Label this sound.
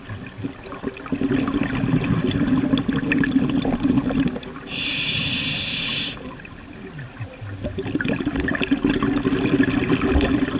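scuba regulator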